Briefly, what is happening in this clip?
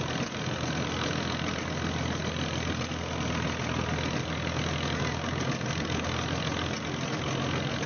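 Antique farm tractor engine idling steadily while hooked to a pulling sled.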